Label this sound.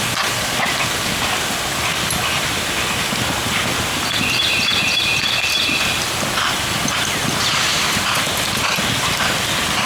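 horse hooves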